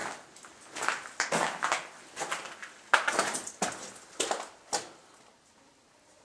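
Footsteps walking on the floor of an anthracite coal mine tunnel, a step roughly every half second, stopping about four and a half seconds in.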